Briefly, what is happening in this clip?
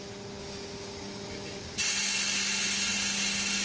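Hydraulic scrap baling machine's motor and pump running with a steady hum.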